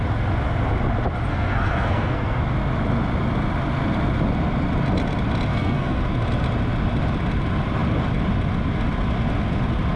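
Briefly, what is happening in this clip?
Motorcycle riding along the road, its engine and the rushing wind running steadily on the camera mount.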